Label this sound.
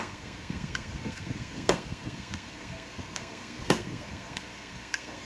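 soldering work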